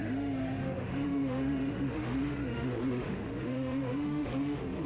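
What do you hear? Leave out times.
Honda TRX250R two-stroke quad engine revving hard under race throttle, its pitch climbing and dropping again and again with throttle and gear changes.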